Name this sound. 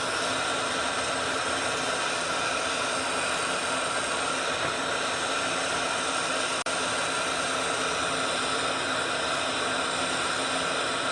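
gas torch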